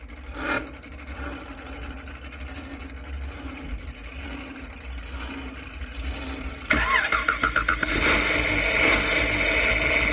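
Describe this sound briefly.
Big-block Chevy V8 of a Hondo drag boat, heard onboard.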